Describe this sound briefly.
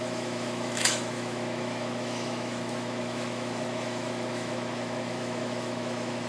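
Steady low hum of ventilation equipment, unchanging throughout.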